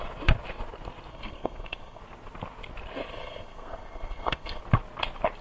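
Close eating sounds: fingers mixing rice on a steel plate, then chewing a mouthful of rice and boti with wet mouth clicks and smacks. The sound is soft, with short sharp clicks scattered through it.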